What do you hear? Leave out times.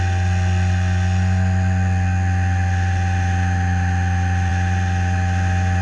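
HobbyZone Super Cub LP's electric motor and propeller droning steadily, picked up by a camera mounted on the plane in flight, with a hiss of rushing air. The pitch shifts slightly now and then as the throttle is eased.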